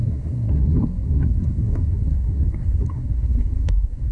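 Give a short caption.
Wind buffeting the microphone, a heavy uneven low rumble, with scattered light clicks and knocks.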